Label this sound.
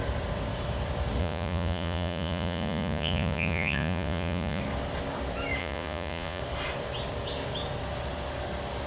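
rumble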